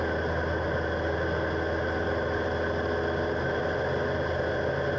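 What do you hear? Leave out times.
Cessna 172's piston engine heard from inside the cabin, running at low power.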